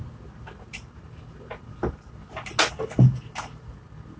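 Cardboard ice cream carton and spoon being handled: faint scattered taps and scrapes, with a couple of louder knocks about two and a half seconds in.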